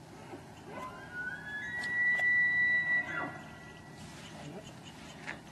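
Distant bull elk bugling: one call that climbs from a low note into a long, high whistle, held for about two seconds, then falls away.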